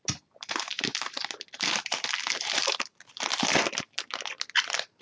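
Trading-card pack wrapper crinkling and rustling in irregular crackles as the freshly cut pack is handled and its cards are slid out, with a sharper crackle a little before the end.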